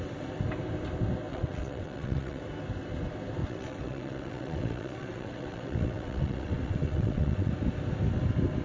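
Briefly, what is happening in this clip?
Diesel engine of a JCB 3DX backhoe loader running under hydraulic load as its rear arm digs and swings soil into a tractor trolley, with the Mahindra tractor's engine running alongside.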